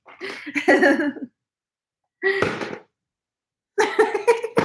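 A woman's voice in four short bursts with silent pauses between them, but no clear words.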